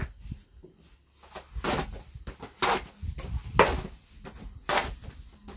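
Long thin wooden rolling pin knocking against a round wooden board while flatbread dough is rolled out: four sharp knocks about a second apart, with fainter clicks and rubbing between.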